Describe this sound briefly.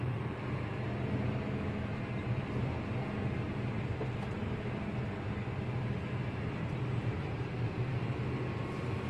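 New Holland T8.320 tractor's six-cylinder diesel running steadily, heard inside the cab while it pulls a disc harrow across the field. The drone is a constant low hum that does not rise or fall.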